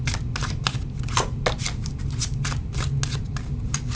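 A deck of oracle cards being shuffled by hand: quick, irregular clicks and slaps of card against card, several a second.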